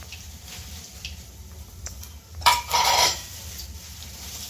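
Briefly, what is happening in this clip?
Kitchen handling while potato chops deep-fry in a kadai: light clicks of utensils over a low steady hum.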